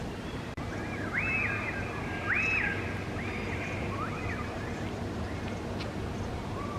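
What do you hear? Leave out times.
Several birds calling.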